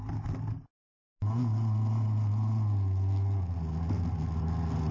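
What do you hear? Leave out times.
Dirt bike engine heard from on the bike, revving up and down in quick swells while climbing a rough trail.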